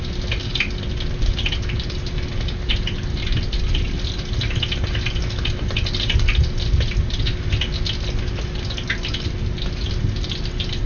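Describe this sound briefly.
Ground pork, carrot and bean sprout filling frying as a small patty in oil in an aluminium wok: steady sizzling with dense crackling pops.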